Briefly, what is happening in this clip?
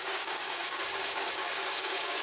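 Spirit box sweeping through radio stations: a steady hiss of radio static, chopped by quick, even steps as the tuner jumps from station to station.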